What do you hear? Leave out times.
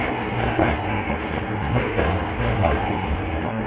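Hankyu 1300 series electric train pulling out of an underground station. The motors' whine climbs in pitch as it accelerates.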